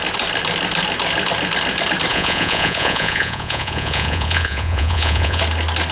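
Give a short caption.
PMZ-1A sewing machine stitching thin gauze-like fabric: a fast, even run of needle and mechanism ticks.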